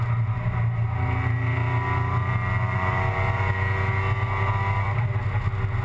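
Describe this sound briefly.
Alfa Romeo 156 GTA race car's 3.2-litre V6 heard from inside the cockpit at racing speed, its note climbing under full throttle and dropping at gear changes and lifts, over a steady loud drone of wind and road noise.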